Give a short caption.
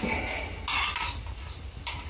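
A few light clicks and taps from handling the new LED downlight's cable and plastic plug.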